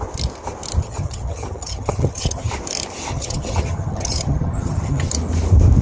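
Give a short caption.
Socket ratchet clicking in short, uneven runs as the new bolt securing a replacement camshaft position sensor is driven in.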